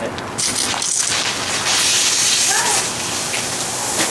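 Rain Bird rotor sprinkler head turned on and spraying water: a steady hiss comes in about half a second in, with a few sharp clicks and spatters during the first second.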